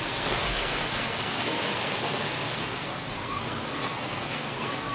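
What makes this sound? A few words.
water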